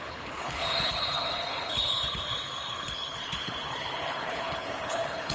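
A hand striking a volleyball on a serve: one sharp smack about five and a half seconds in, over the murmur of voices in a large, echoing gymnasium.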